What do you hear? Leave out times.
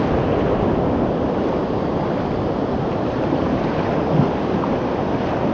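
Gulf surf breaking and washing in the shallows around the microphone, a steady rushing wash, with wind buffeting the microphone.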